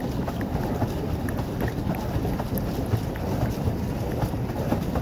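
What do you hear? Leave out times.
Steady rush of wind on the microphone mixed with water churned by a pedal boat's paddle wheel, with small scattered splashes.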